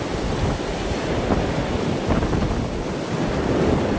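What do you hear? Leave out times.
Storm-force wind buffeting the microphone over the rush of foaming water along the hull of a heeled sailing yacht making fast way through rough seas.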